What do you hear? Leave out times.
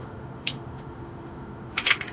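Irregular sharp plastic clicks and taps as AA batteries are fitted into the plastic battery box of a set of LED string lights and the box is handled.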